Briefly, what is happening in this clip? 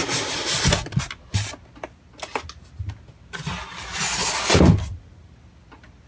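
Styrofoam packing insert scraping and rubbing against a cardboard box as it is pulled out, in two long stretches with scattered clicks and knocks between.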